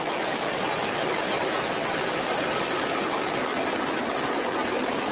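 Falcon 9 first stage's nine Merlin 1D engines firing as the rocket climbs away from the pad just after liftoff: a steady, even rushing noise that does not change in level.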